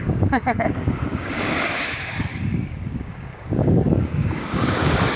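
Small surf waves washing up and draining back over a shell-covered beach, with wind buffeting the microphone in gusts.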